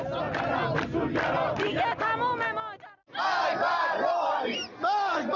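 A large crowd of protesters shouting slogans with raised voices. The sound breaks off for a moment about two and a half seconds in, then another crowd's shouting picks up.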